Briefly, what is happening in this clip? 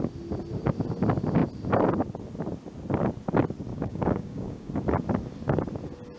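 Boeing 787-9 turbofan engines (Rolls-Royce Trent 1000) spooling up to takeoff power.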